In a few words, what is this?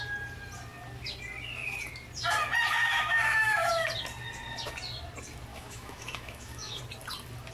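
rooster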